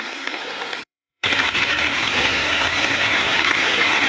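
Steady hiss of heavy rain that drops out briefly about a second in, then comes back louder. Under it runs a steady low hum from a backhoe loader's diesel engine.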